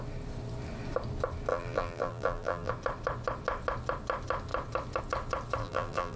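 Chef's knife rapidly mincing garlic on a wooden butcher-block cutting board: quick, even knocks of the blade on the wood, about five a second, after a short pause about a second in.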